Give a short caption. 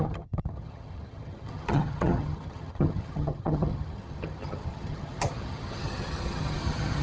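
Several sharp wooden knocks and clicks as a chisel levers a decking board into place.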